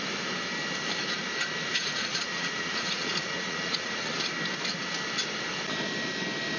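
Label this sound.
oil burner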